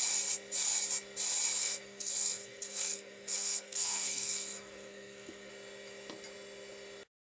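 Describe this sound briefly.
A flat file held against a wooden workpiece spinning on a wood lathe: a steady rasping hiss.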